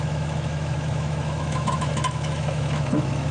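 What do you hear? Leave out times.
Excavator diesel engine running steadily, with irregular sharp knocks and cracks from concrete rubble being broken in a Baughans 18-inch hydraulic bucket crusher.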